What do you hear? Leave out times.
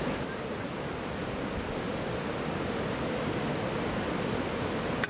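A stream rushing steadily.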